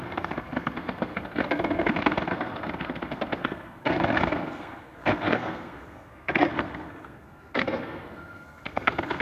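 Fireworks going off in a dense, rapid run of bangs. About three and a half seconds in this breaks into four separate volleys, each starting suddenly and fading over about a second, and the dense run picks up again near the end.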